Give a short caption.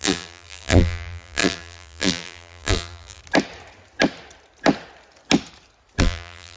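Worktuff Gear Grizzly, a quarter-inch-thick K329 steel chopping knife, chopping into a log.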